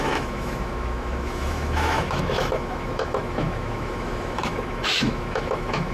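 Sharp plastic clicks from a Compaq Presario 2100 laptop's touchpad buttons and keys, about ten of them in small scattered groups, the loudest about four and a half seconds in.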